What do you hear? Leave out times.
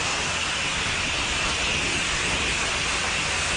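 Water jet from an 8 gpm pressure washer wand hissing steadily as it rinses siding and a wooden deck, with a steady low hum underneath.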